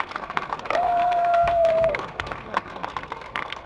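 Crowd applauding, the claps dense and continuous. About a second in, a single steady tone sounds for just over a second, louder than the clapping, then drops away.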